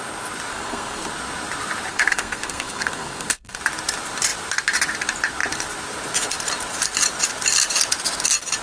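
Thin aluminium pop-can halves crinkling and clicking in the hands as the upper half is worked down over the lower half of a homemade alcohol stove: irregular sharp little clicks over a steady hiss.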